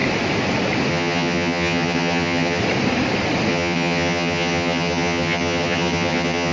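Steady rushing of flowing stream water, with a few faint small clicks. The sound cuts out briefly about six and a half seconds in, then resumes.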